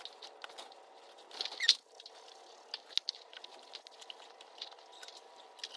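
Light scratching and tapping of rabbits and hay in a hutch, many small ticks with a sharper click about one and a half seconds in, over a faint steady hum.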